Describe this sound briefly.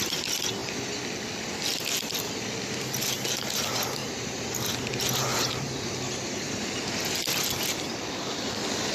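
Handling noise: an arm and sleeve rubbing against the camera while the angler reels, with scattered short scrapes and clicks over a steady outdoor hum.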